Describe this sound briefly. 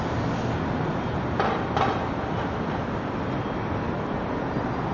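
Steady traffic and rail noise.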